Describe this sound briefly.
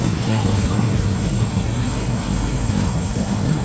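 Steady low engine rumble, like a motor running nearby, with no sharp events.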